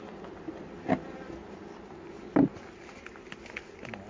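A wooden hive cover being set down on a Langstroth beehive super: a light knock about a second in, then a much louder, sharp wooden knock about two and a half seconds in, over a faint hum of bees.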